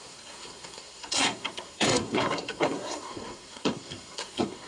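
A heavy timber-clad door being pushed shut, with a loud thud about two seconds in. Several sharper metal clunks and knocks follow as the latches at its base are fastened.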